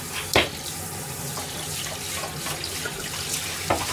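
Water running from a kitchen tap into a stainless steel sink, with a few sharp knocks and clinks of a metal bowl of clams, the loudest about half a second in and two more near the end.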